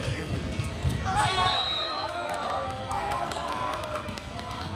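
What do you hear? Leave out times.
Indoor volleyball play on a hardwood gym court: sneakers squeaking in short high chirps, the ball being struck and bouncing, and players shouting calls, echoing in the large gym.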